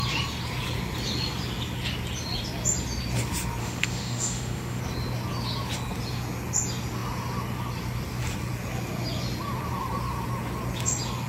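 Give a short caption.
Small birds chirping and twittering in the background, many short calls scattered throughout, over a steady low hum.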